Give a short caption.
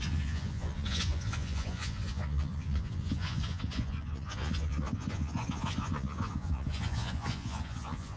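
American bully dogs playing and scuffling, panting, with scattered taps and scrapes of paws on the ground.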